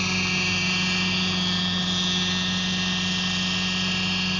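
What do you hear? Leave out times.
Radio-controlled model helicopter's two-stroke glow engine and rotors running steadily in flight, a high buzzing whine whose pitch rises and falls a little in places.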